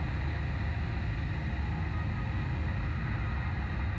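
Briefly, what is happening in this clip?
A loud, steady deep rumble from the laser show's soundtrack on the sound system, a rocket-launch effect.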